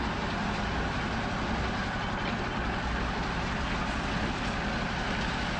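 Concrete mixer running steadily with a constant drone, its drum turning a batch of concrete mix.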